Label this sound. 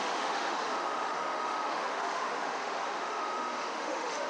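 street traffic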